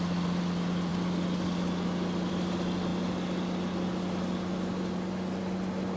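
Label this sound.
engine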